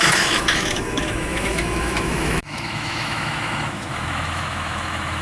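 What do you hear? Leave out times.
John Deere 6530 tractor's diesel engine running steadily as it pulls a four-furrow reversible plough through the soil.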